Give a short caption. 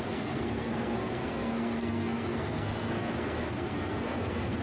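Electric commuter train standing at a platform, its onboard equipment humming steadily with a low tone.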